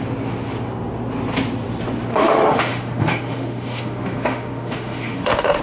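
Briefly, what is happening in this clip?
Scattered clinks and knocks of kitchen utensils: a measuring spoon against the stainless steel mixer bowl and things being handled and set down on the countertop.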